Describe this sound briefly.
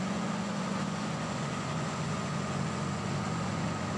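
Ship's diesel engines running steadily in an engine room.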